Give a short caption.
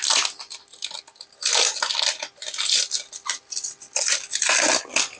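A trading-card pack's wrapper being torn open and crinkled by hand, in a series of short, irregular crackling rips.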